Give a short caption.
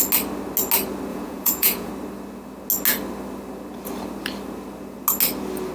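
Clicking on a computer as it is operated: single sharp clicks at irregular spacing.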